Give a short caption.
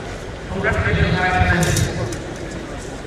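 A voice speaking in two short phrases with a pause between; the words cannot be made out.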